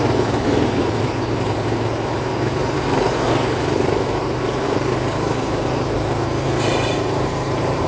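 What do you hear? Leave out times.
Motorcycle engine of a Philippine tricycle running steadily while under way, with the steady low hum of the ride and passing street traffic around it.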